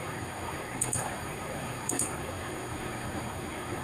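Two quick double clicks of a computer mouse, about a second apart, against near silence.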